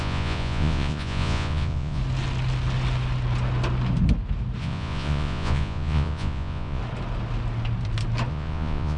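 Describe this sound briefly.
Hail and heavy rain pelting a car's roof and windshield, heard from inside the cabin: a dense, very loud clatter of sharp hits, with a steady low hum underneath.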